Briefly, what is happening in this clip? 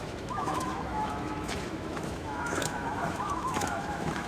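Chatter of onlookers, with scattered footfalls of a marching guard column's boots on stone paving.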